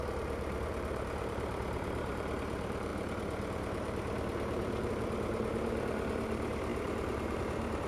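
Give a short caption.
Diesel engine of a Gregoire G85 self-propelled grape harvester idling steadily, an even low hum.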